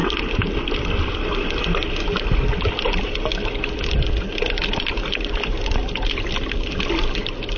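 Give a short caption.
Underwater sound picked up by the camera in its housing: a low rumble of moving water with a constant scatter of sharp clicks and crackles.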